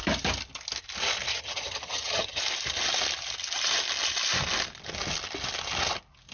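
Thin clear plastic packaging crinkling and tearing as it is handled and pulled open to free a roll of double-sided adhesive tape. The crackling goes on continuously and stops shortly before the end.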